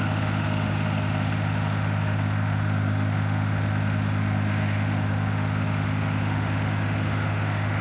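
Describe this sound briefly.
New Holland 1545 combine harvester working through a rice crop, its diesel engine and threshing machinery running at a steady, constant pitch with no change in speed.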